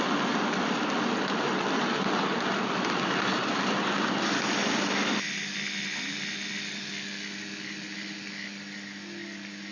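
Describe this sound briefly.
OO gauge model goods train running past: the wheels of a long rake of model wagons rumble and clatter along the track with many rapid small clicks, over a steady motor hum.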